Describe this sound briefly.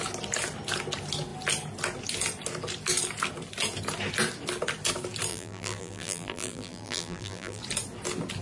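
Hands squeezing and kneading clear slime packed with foam beads, a dense run of crackly clicks and wet pops.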